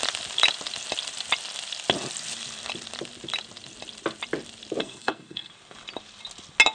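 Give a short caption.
Small dried fish frying in oil in a clay pot.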